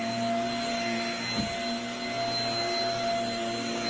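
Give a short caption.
Corded upright vacuum cleaner running on carpet: a steady motor whine over rushing air that swells and fades as it is pushed back and forth.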